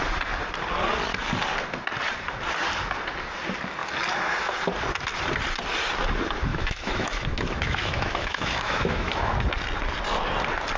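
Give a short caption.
Hockey skate blades carving and scraping on rink ice in close, continuous strides, with occasional sharp clacks of stick on puck.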